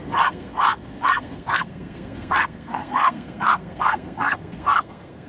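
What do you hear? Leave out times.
A small dog barking at a passing freight train.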